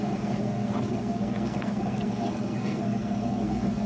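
A steady low hum, with a few faint soft ticks and squishes from gloved hands mixing flour into a wet dough mixture in a glass bowl.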